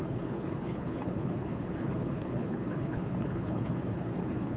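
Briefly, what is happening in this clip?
Steady cabin noise of a jet airliner on its descent: a low, even drone of the underwing turbofan engines and the air rushing past the fuselage, heard from inside the cabin.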